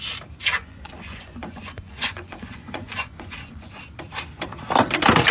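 Spin-on filter being turned off by hand on a Kubota tractor: short, irregular rubbing and scraping strokes. Near the end there is a louder clatter and splash as the filter comes free and fluid runs into the drain pan during a fluid-and-filter change.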